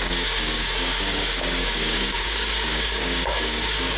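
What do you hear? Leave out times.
Ground beef sizzling in hot oil in a stainless steel stockpot while a wooden spatula stirs and breaks it up.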